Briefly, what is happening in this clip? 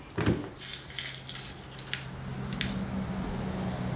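Knocks and metallic clinks as a cherry cupboard's flap door and its metal fittings are handled and fitted.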